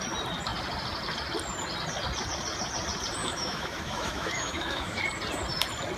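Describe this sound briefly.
A river flowing steadily.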